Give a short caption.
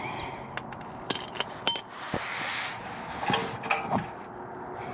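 Scattered light metallic clicks and clinks of a wrench and exhaust-valve actuator parts being handled under a car.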